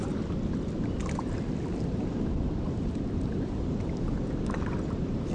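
Steady low rumble of wind and water noise around a fishing kayak, with a few faint light clicks.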